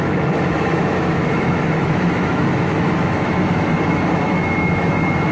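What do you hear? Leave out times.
Vögele Super 1800-2 crawler asphalt paver running, its diesel engine giving a steady, even drone with a few faint steady whining tones over it.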